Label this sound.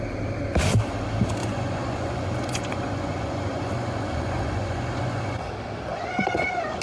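cat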